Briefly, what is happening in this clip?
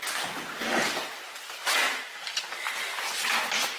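Irregular scuffing and crunching sounds with a few sharper knocks.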